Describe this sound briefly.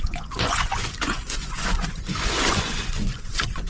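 Water sloshing and splashing against a small fishing boat.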